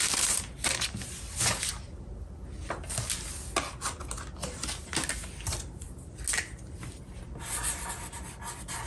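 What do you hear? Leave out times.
Clear plastic sleeves crinkling and rustling, along with paper cards being handled and shuffled. The rustles are short and irregular.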